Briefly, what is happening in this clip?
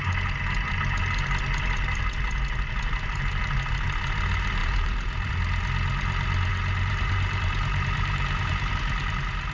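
Kinner radial engine of a Bird biplane running steadily at low power while the plane taxis on grass, with its propeller.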